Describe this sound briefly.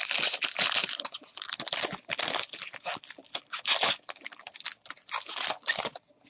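Trading card packaging and a plastic card holder crinkling and rustling as they are handled, an irregular run of crackles with a couple of short pauses.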